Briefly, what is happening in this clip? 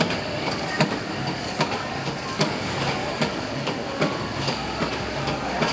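Modular plastic belt conveyors running.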